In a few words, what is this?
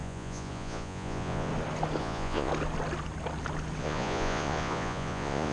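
water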